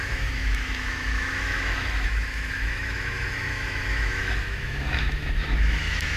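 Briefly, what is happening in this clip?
Snowmobile engine running under way, its pitch rising and falling with the throttle.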